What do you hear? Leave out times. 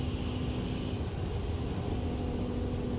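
Semi-truck's diesel engine and tyres heard from inside the cab while driving: a steady low drone with a constant hum that drops out briefly a couple of times.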